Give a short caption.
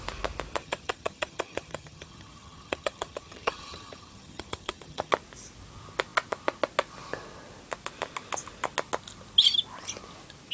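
A Nanday conure kissing at close range: long runs of rapid soft clicks and smacks between the bird's beak and a person's lips.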